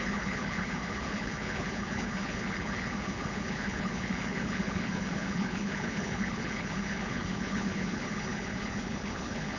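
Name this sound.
lathe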